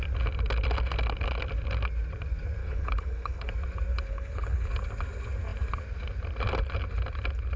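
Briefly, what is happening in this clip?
A race car running on a dirt track, heard from inside its stripped cockpit: loud, steady engine and drivetrain noise over a heavy low rumble, with frequent short knocks and rattles.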